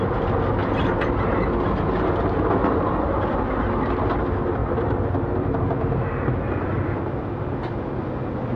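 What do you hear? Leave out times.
Moving passenger train heard from inside, rumbling with some rattling clicks.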